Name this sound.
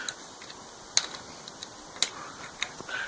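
ratchet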